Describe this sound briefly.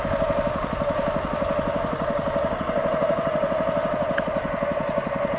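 A small engine running steadily, a rapid even chugging under a constant hum.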